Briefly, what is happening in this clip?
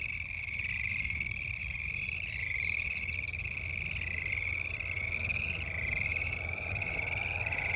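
Frogs calling.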